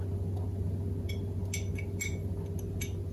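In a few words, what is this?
hand plane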